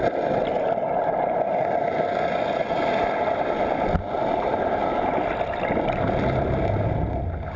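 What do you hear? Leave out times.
Muffled rush of water and bubbles streaming past an underwater camera housing beside a moving boat, with a few sharp knocks against the housing.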